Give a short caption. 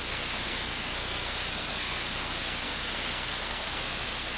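Airbus A400M's four Europrop TP400 turboprop engines running as it taxis.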